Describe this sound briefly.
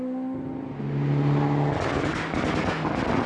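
Rally car engines revving hard through the gears as they pass on a tarmac stage.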